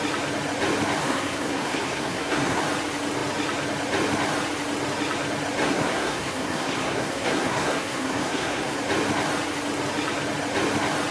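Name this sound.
hum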